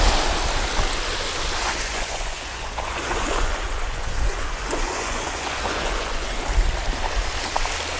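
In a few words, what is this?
waves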